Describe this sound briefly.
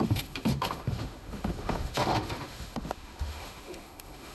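A hooked musky thrashing and splashing at the side of the boat as it is scooped into a large landing net.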